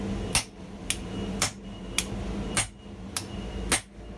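Hand hammer striking the top die of a steel guillotine die set on the anvil, forging hot mild steel. About seven sharp metallic blows roughly half a second apart, some heavier and some lighter, over a faint steady hum.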